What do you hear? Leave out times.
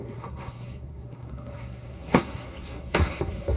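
A few short clicks and light knocks as tools and items are handled and picked up, over a steady low hum.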